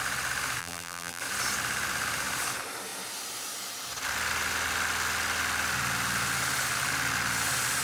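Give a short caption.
Lego overhead-valve inline-four vacuum engine running fast on vacuum-cleaner suction: a steady rush of air with the rapid clatter of plastic pistons and valves.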